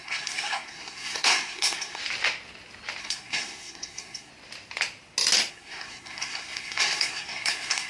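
Tissue and wrapping paper crinkling and rustling as hands bunch and pleat it around a bouquet's stems, with irregular crackles and two louder sharp snaps, one near one and a half seconds in and one near the middle.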